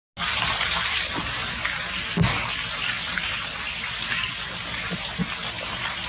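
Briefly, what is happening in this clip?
Rain pattering and dripping on forest leaves: a steady hiss scattered with small drips.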